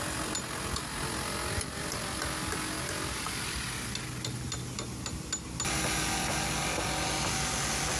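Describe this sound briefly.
Hammers and pry bars knocking on wooden rafter framing.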